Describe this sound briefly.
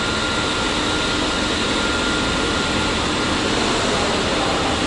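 Steady hum and fan-like noise of running workshop machinery.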